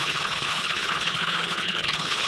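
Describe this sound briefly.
Formula Ford race car engine heard from on board at speed, its pitch climbing through each gear and dropping back at the gear changes several times, over a steady loud hiss of wind and tyre spray on the wet track.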